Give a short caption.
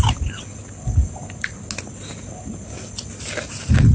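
Powdery freezer frost being chewed close to the microphone, crunching in short bursts.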